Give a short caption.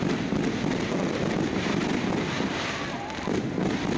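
Aerial fireworks going off in a dense, continuous barrage of bangs and quick crackling pops.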